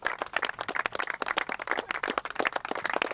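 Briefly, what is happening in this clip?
A small crowd applauding, the separate claps plain to hear.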